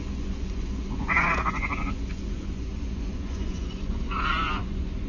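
Sheep in a moving flock bleating twice, a few seconds apart, the second call wavering, over a steady low rumble.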